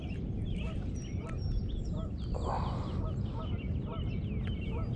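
Waterfowl honking over and over, short calls a couple of times a second, with higher chirps mixed in and a brief rush of noise about halfway through, over a steady low rumble of wind on the microphone.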